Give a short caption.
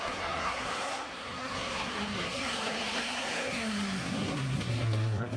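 BMW 318ti Compact rally car's four-cylinder engine driven hard past at close range.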